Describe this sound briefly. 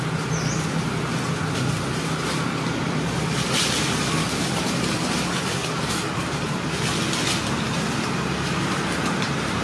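Steady low engine hum of motor traffic.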